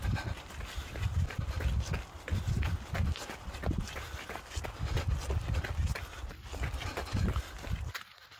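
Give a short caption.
Running footsteps on a gravel path.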